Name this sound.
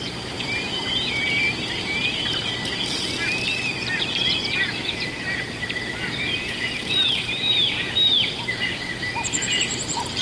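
birds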